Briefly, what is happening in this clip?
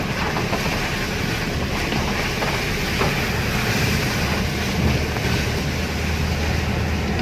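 Steady rushing noise inside a car's cabin while driving through heavy rain.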